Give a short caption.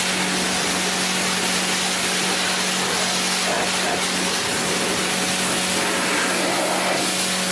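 Pressure washer running: the pump motor hums steadily under the hiss of the high-pressure water jet spraying across the car's bodywork and front wheel.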